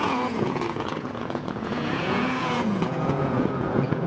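Autocross race car's engine revving hard as the car races past, its pitch climbing and dropping several times.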